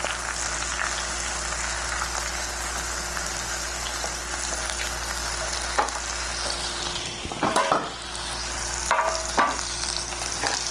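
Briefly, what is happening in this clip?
Chicken thigh pieces sizzling steadily as they fry in their own rendered fat in a stainless steel pan, with a wooden utensil scraping and tapping against the pan now and then.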